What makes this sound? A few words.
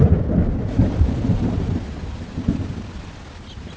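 thunderstorm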